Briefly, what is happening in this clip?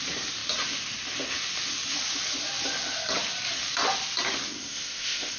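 Minced pork sizzling in a hot wok while a metal spatula stirs and tosses it. Irregular sharp clacks and scrapes of the spatula against the wok run over a steady frying hiss.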